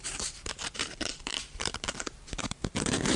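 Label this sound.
wipe sachet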